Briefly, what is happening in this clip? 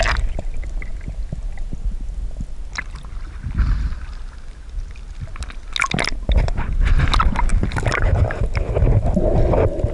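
Underwater sound through a camera housing just below the surface: water sloshing and gurgling.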